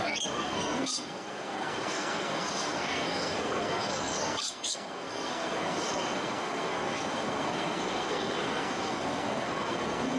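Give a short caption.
Lorikeet screeches.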